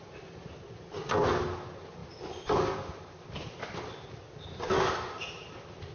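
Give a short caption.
Squash rally.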